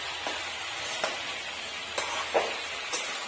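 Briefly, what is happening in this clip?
Spiced meat and onions sizzling as they fry in a kadai. A flat metal spatula stirs them, giving irregular scrapes and clicks against the pan over a steady frying hiss.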